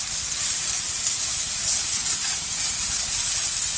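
Small engine of a power sprayer running steadily, with the hiss of the water jet spraying from the wand.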